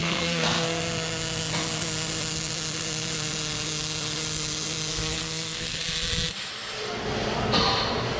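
MIG wire-feed welding arc burning on thick steel plate: a steady crackling sizzle over a constant hum. It cuts off sharply about six seconds in, when the trigger is released.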